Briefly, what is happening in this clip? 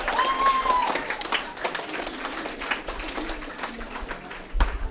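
Audience clapping in an auditorium.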